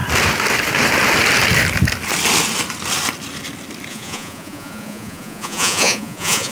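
Fresh mulberry leaves rustling and crinkling as they are handled and piled onto a bamboo tray of silkworms. The rustling is loudest in the first two seconds, dies down, and comes back in a few short bursts near the end.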